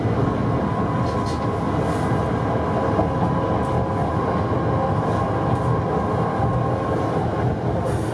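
Tatra C5T5 tram running along its track, heard from inside the car: steady rolling and running noise. A thin steady whine sets in about half a second in and fades out near the end.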